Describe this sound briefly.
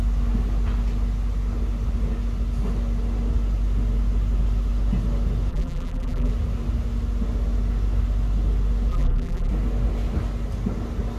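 Electric airport train running along the line, heard inside the carriage: a steady deep rumble from the wheels and running gear, with a constant hum held underneath.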